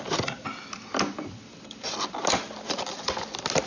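Hands handling and picking at a cardboard box, making scattered clicks, taps and scraping rustles, the sharpest about two and a half seconds in.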